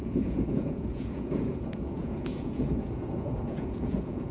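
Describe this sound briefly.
Passenger coach of a moving train heard from inside: a steady low rumble of the running gear on the track.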